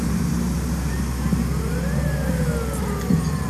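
Emergency vehicle siren on a slow wail: its pitch rises over about a second, peaks, then falls over about a second and a half, over a steady low rumble of engines and traffic. Two brief knocks, one right at the start and one about three seconds in.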